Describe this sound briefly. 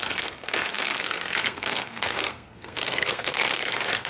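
Crinkly plastic chip bag being picked up and handled, rustling loudly in two bouts.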